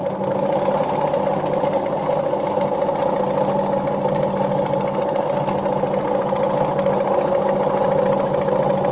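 Jones sewing machine running steadily on its electric motor, needle bar driving through fabric as it stitches a decorative stitch at a short stitch length.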